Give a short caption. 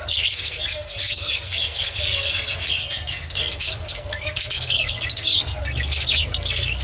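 Budgerigar warbling and chattering without pause: a fast jumble of chirps, clicks and scratchy squawks, over a low rumble.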